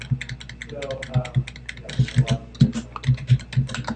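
Computer keyboard keys pressed in a quick, steady run of clicks as a 16-digit card number and an expiry date are typed, mostly by striking the same number key over and over.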